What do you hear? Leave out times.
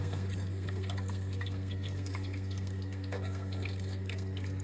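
Potatoes frying in a pan of hot oil: a continuous sizzle with many small crackles, over a steady low hum.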